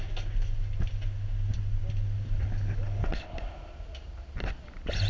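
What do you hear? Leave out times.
Scuffing, rubbing and knocking noise from handling a covered camera, over a steady low hum.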